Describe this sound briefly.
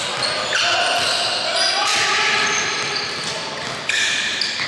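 Basketball bouncing on a hardwood gym floor during play, with players' voices calling out over it, echoing in a large hall.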